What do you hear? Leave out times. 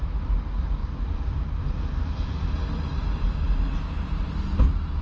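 Steady low rumble of a stationary vehicle's engine idling, heard from inside the cab.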